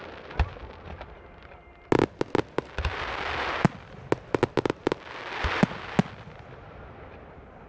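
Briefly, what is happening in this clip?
Aerial firework shells bursting overhead in quick volleys of sharp bangs. Between the volleys come several stretches of dense crackling hiss from crackling and glittering stars.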